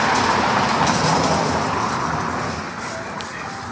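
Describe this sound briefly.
A vehicle passing on the street.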